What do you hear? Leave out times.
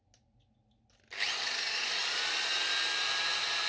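Electric drill with a twist bit boring through a plastic car-key shell.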